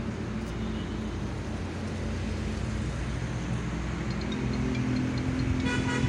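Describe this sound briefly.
Road traffic: a motor vehicle's engine drones steadily and grows louder, rising sharply in pitch just before the sound cuts off suddenly.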